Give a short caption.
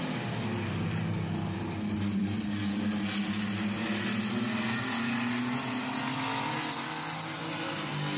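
A pack of mini stock pickup trucks racing around a short oval track, several engines at once rising and falling in pitch again and again as the trucks circle past and away.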